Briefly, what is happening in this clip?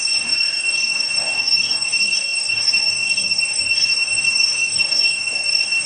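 A steady, high-pitched insect drone: one unbroken whine with overtones above it, over a soft rush of stream water. A couple of faint knife clicks on the chicken and log.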